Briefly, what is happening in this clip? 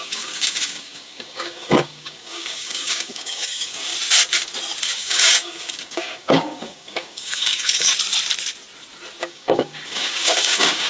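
Hands tossing and mixing a large heap of shredded raw vegetables in a metal basin: dense crisp rustling and crunching.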